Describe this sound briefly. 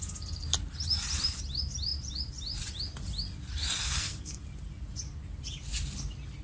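Small birds chirping in quick runs of short, high, falling notes, repeated again and again, over a low steady rumble.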